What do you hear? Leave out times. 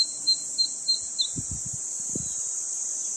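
A summer cicada chorus, a steady high-pitched drone.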